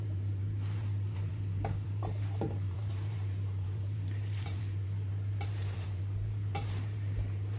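Handfuls of chopped fresh spinach dropped from a steel bowl into a steel cooking pot, with leaves rustling, sizzling in the pot and a few short clicks of metal on metal. A steady low hum runs underneath.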